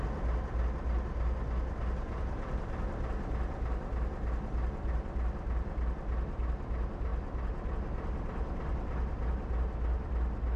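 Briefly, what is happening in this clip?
Pacific National 48 class ALCO locomotive's six-cylinder diesel engine idling, a steady deep throb.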